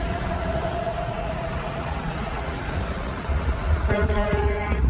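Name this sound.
truck air horn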